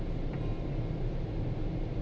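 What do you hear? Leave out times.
Steady cabin noise of a Boeing 777-300ER in flight: airflow and its GE90 engines, heavy in the low end.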